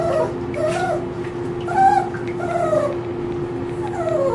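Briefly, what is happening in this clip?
Aussiedoodle puppy whimpering during a bath.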